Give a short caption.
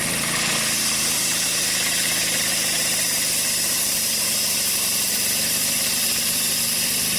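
Homemade portable sawmill with a Honda GX270 petrol engine driving a carbide-tipped circular blade, running under load as the blade rips a board from a log with a steady hiss of cutting.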